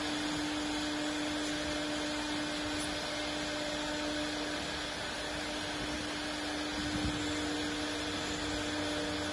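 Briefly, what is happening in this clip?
The 4.5 kW air-cooled spindle of a 1325 CNC wood router spinning up.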